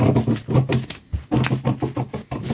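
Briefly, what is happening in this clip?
Paper scissors cutting through a sheet of brown pattern paper.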